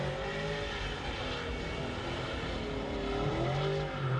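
A car engine revving hard, its pitch rising and falling twice, with the rush of spinning tyres as the car swings round doing donuts.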